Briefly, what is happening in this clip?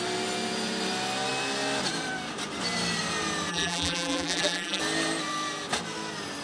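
Porsche 911 GT3 Cup race car's flat-six engine at full throttle, heard from inside the cockpit.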